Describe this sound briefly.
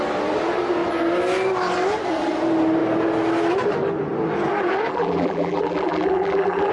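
Drift car engines at high revs during a tandem drift, the engine note rising and falling over and over as the throttle is worked, with the hiss and squeal of sliding, smoking tyres beneath it.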